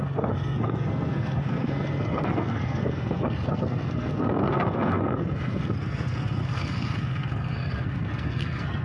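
Motorcycle engine running steadily at road speed, with wind rushing and buffeting over the microphone, heaviest in the first half.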